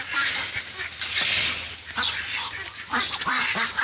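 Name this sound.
duck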